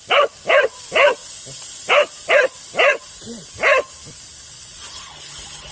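Cocker spaniel barking at a garden sprinkler's water jet: seven short barks, two quick runs of three and then a single one about three and a half seconds in.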